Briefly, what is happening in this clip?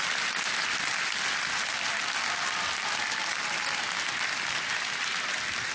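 Large arena crowd applauding, the clapping slowly dying down.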